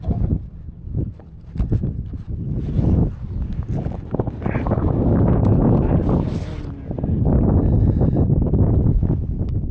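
Wind buffeting the microphone, a low uneven rumble that swells and fades, with a few light knocks.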